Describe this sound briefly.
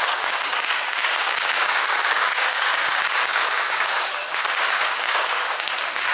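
Many goldfish fireworks hissing and crackling as they spurt across the water: a dense spluttering hiss full of sharp pops.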